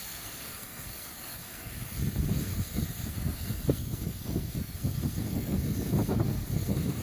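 A GWR Manor-class steam locomotive hissing steam while it is turned on a turntable. About one and a half seconds in, a loud, uneven low rumble begins and continues.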